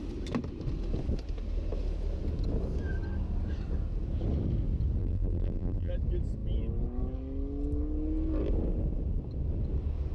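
A steady low rumble, with a couple of sharp clicks in the first second or so. Near the end, a car engine accelerates, its pitch rising steadily for about two seconds.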